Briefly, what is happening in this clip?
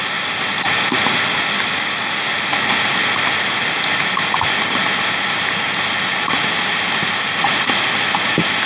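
Scattered light clicks and taps of a metal loom hook against the plastic pegs of a Rainbow Loom as rubber bands are looped up, irregularly spaced, over a faint steady hiss.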